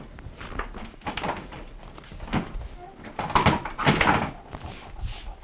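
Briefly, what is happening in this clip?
Maytag bottom-mount freezer drawer's door front being lifted up and off the grooves of its metal slide tracks.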